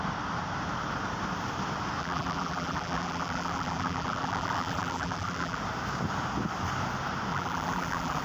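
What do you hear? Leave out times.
Steady road traffic noise of cars passing.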